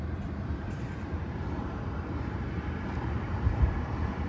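Road noise inside a moving car's cabin: a steady low rumble of tyres on the road surface, with one low thump about four seconds in.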